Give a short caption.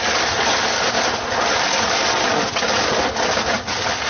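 Plastic poly mailer being torn open and handled, its film crinkling and rustling in short irregular bursts as the black plastic-wrapped contents are pulled out.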